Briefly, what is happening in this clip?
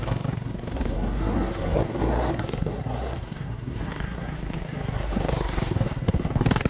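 Trials motorcycle engine running at low revs as the bike descends a rocky trail, with stones crunching and knocking under the tyres and heavy rumble on the helmet-mounted camera.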